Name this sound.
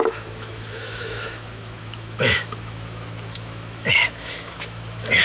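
oyster shells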